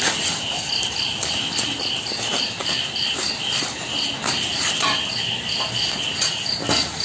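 A high, steady insect trill, pulsing evenly. A few sharp snips of small scissors cutting umbrella fabric off its metal ribs come around the middle and near the end.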